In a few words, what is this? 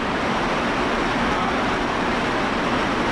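factory ambience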